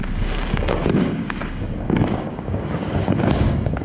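Consumer fireworks going off on all sides: a constant, irregular crackle of firecracker pops, with louder bangs about a second in, about two seconds in, and twice more around three and a half seconds in.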